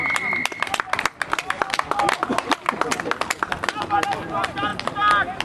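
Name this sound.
clapping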